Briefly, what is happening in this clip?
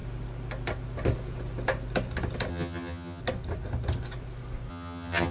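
Small scattered clicks and ticks of a screwdriver working the T10 Torx screws out of a small metal plate over a CD player's tray drive gear.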